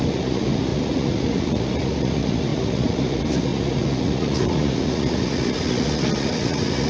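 Steady cabin noise of a jet airliner in flight: engine and airflow noise, heaviest in the low range, with a couple of faint ticks about three and a half and four and a half seconds in.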